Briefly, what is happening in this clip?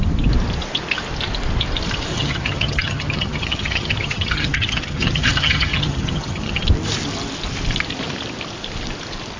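Balls of banana and gram-flour batter deep-frying in a wok of hot oil: a steady sizzle thick with small crackles and pops.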